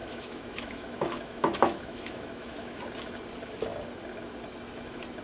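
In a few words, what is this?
simmering pot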